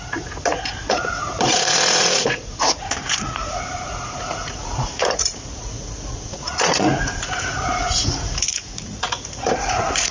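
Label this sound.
cordless drill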